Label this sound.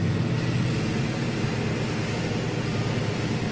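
vehicle engine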